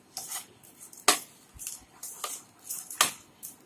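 A white spoon stirring a dry mix of crunchy fried jhuri bhaja and chopped vegetables in a white bowl. The snack rustles crisply, with three sharp clinks of spoon on bowl; the loudest comes about a second in.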